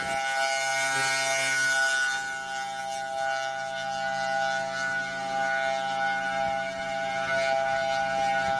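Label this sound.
siren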